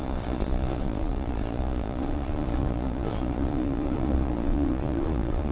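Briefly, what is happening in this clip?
Low-floor light rail tram running on its tracks.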